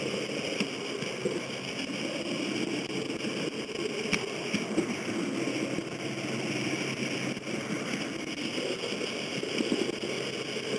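H0-scale model train running along the track, heard from a camera riding on it: a steady mechanical whir of the drive, with a few sharp clicks.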